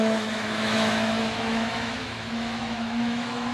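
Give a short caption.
Citroën C2 R2 Max rally car's 1.6-litre four-cylinder engine revving hard as the car passes.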